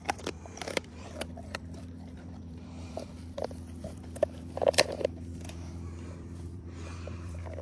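Basset hound chewing a dried pig ear: irregular sharp crunches and clicks, bunching together about four and a half seconds in, over a steady low hum.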